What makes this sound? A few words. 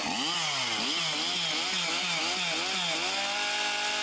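chainsaw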